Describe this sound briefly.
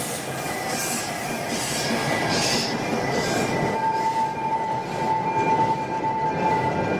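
Narrow-gauge steam locomotive hauling a train slowly round a tight curve.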